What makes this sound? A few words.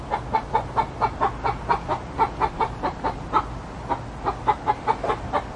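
chicken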